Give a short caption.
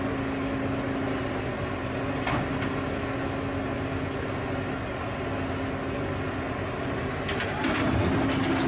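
Diesel engines of heavy machinery running in successive clips.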